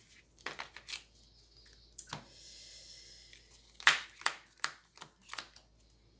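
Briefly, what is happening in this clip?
Hero Realms playing cards handled on a table: sharp clicks and slaps as cards are picked up and laid down.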